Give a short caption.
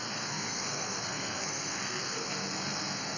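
Heavy tropical downpour: a steady, even hiss of rain pouring onto paving, trees and the street.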